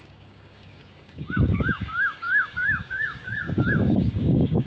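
A bird calling a quick series of about eight rising-then-falling notes, about three a second, that stop a little after four seconds in. Under it is louder low rumbling from wind buffeting the microphone, from about one and a half seconds in.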